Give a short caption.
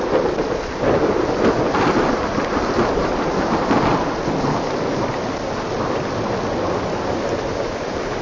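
Heavy rain pouring down in a thunderstorm.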